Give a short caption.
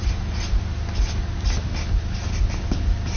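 Marker pen writing on a whiteboard: a string of short, faint squeaky strokes as a word is written out letter by letter.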